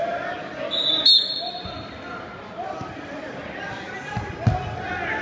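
Spectators and coaches shouting in a gymnasium, with a referee's whistle blown briefly about a second in to start the wrestling. A heavy thud of bodies hitting the wrestling mat comes later.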